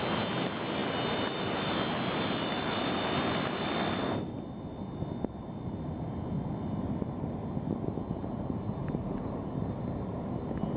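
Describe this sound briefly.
Flash-flood torrent of muddy water rushing through a narrow stream channel, a loud, steady rushing noise.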